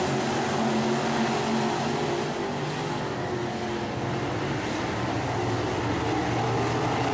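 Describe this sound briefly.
A field of crate late model race cars' V8 engines running hard on a dirt oval. The engine notes swell and fade as the cars pass through the turns, with no break.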